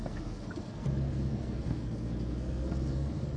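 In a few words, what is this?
car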